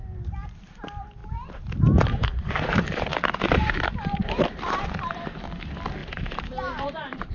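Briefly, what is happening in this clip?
Scuffing and scraping of a climber's hands and shoes on granite boulders, over a low rumble of handling noise on a body-worn action camera.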